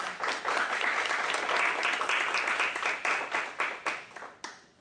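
Audience applauding, starting suddenly and thinning out to a few last claps after about four and a half seconds.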